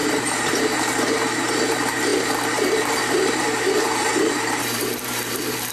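Kafatek MC4 espresso grinder starting about a third of half a second in and grinding coffee beans through its coarse pre-grinding conical burr and 71 mm conical burr set: a steady motor hum under a continuous grinding noise.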